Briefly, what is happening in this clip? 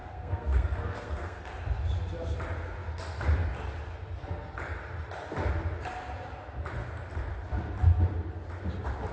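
Table tennis rallies: the celluloid ball clicking sharply off the rackets and the table in quick back-and-forth strikes, over a steady low hum.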